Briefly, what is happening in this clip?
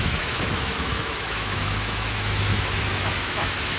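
Street traffic on a snowy road.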